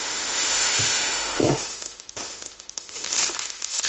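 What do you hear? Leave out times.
Plastic film wrap crinkling and tearing as it is pulled off a cup yakisoba container, in repeated rustling bursts with short pauses.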